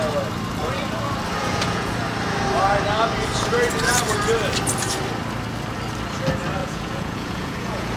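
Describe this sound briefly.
People talking in the background over a steady low mechanical hum.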